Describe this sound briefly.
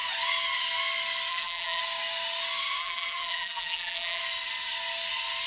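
Tiny whoop quadcopter's motors and propellers whining in flight, the pitch wavering up and down with the throttle, over a steady lower tone.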